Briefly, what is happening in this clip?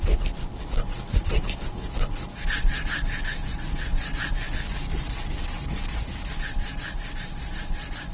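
Water running and splashing over a plastic compact case as it is rinsed.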